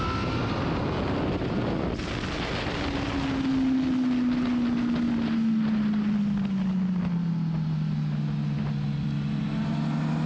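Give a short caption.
Honda CBR1000's inline-four engine running under way, its pitch rising and falling slowly with throttle and road speed.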